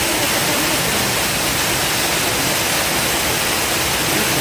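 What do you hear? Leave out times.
Steady rush of an artificial waterfall pouring into a pool.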